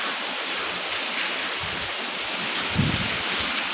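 Heavy rain pouring steadily, an even hiss, with a brief low rumble about three seconds in.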